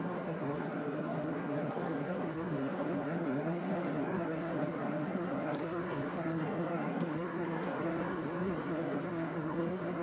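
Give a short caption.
Steady jet engine and airflow noise inside the cabin of a Boeing 737-800 with CFM56-7B engines, a loud even rush with a faint steady hum in it.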